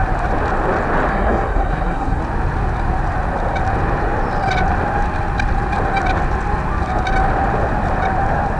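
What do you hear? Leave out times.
Wind rushing over the microphone of a small camera carried aloft on a kite, with a steady, slightly wavering drone throughout, which the uploader takes for an ice cream truck.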